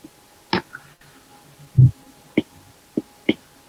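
A stylus tapping and scratching on a tablet's glass screen while drawing: about five faint, separate clicks, one of them about two seconds in duller and lower than the rest.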